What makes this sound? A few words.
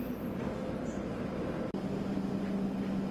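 train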